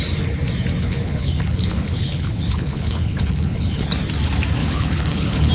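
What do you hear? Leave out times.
A baby otter chewing raw catfish, with soft wet clicking as it eats. Short high chirps come and go throughout, over a steady low hum.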